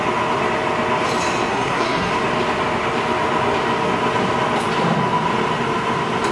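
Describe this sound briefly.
Aronson welding positioner running under power: its electric drive motor and gearing hum and whine steadily as the table tilts.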